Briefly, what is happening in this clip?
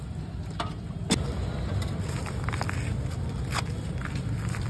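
Steady low engine hum of street traffic, with scattered sharp clicks and taps.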